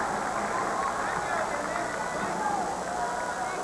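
Crowd noise in an indoor volleyball arena: a steady murmur of many spectators' voices, with faint indistinct calls rising out of it now and then.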